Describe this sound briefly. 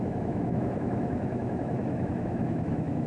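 Kawasaki Vulcan S 650's parallel-twin engine running steadily at cruising speed, under a haze of wind and road rumble.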